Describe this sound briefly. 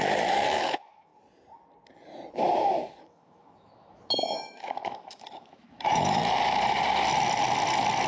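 Parkside Performance 20 V cordless rotary hammer hammer-drilling into a masonry wall.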